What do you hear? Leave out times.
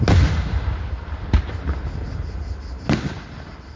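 Daytime fireworks display.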